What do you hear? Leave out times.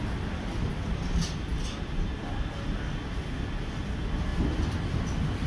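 Passenger train coaches rolling past at low speed as the express departs.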